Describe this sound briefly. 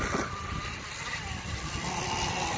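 Zenoah-powered RC racing boats' two-stroke gas engines buzzing as the boats run across the lake.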